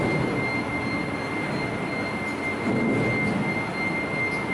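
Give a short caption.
Sweet corn husking line running: the husker and its conveyor belts make a steady, loud mechanical noise with a constant high-pitched whine over it.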